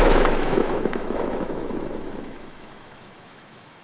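A single deep cinematic boom hit that rings out and fades away over about three and a half seconds.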